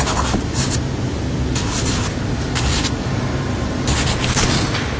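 A graphite pencil scratching on paper as digits are written, in about five short strokes, over a steady low hum.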